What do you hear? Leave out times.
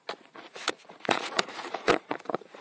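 Loud, irregular crackling and rustling from a camera microphone being handled and rubbed close up, with many sharp clicks.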